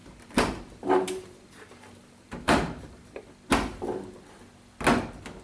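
Tumble dryer door being pushed shut and opened again, its plastic door catch engaging with a series of sharp clunks, about six in all. The latch has just been reset to its open position, so the door now catches and locks as soon as it is shut.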